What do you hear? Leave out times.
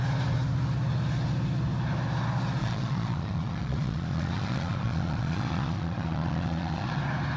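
Metra MP36PH-3S diesel locomotive pushing its commuter train away from the platform.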